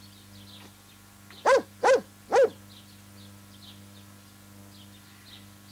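A dog barking three times in quick succession about one and a half seconds in, over a steady low hum.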